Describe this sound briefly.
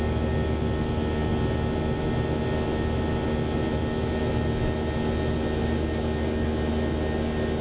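Steady cabin noise of a Boeing 737-800 in flight: the even drone of its CFM56-7B turbofan engines, with several steady humming tones over the rush of air, heard inside the cabin.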